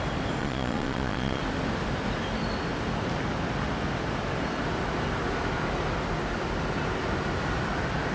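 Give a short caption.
Steady distant city traffic rumble, an even low wash of sound with no single vehicle standing out.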